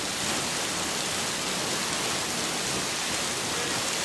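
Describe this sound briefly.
Steady rush of river water, an even, unbroken hiss.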